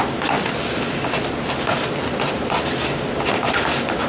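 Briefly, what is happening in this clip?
Stabilo All charcoal pencil making quick, short strokes on a paper journal page: faint, irregular scratching and light tapping of the tip.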